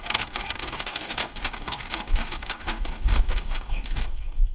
Sound effects > Objects / House appliances
Umbrella Hinge recording
Creaking, Hinge, Rattling